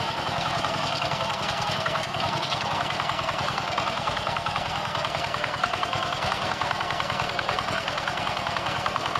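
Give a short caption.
Two-wheel walking tractor's single-cylinder diesel engine running steadily under load as it pulls a plough through the soil: a fast, even thumping with no change in speed.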